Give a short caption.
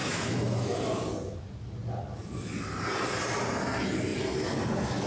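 Chalk drawn across a chalkboard: faint scraping strokes in several separate spells as long curved lines are sketched.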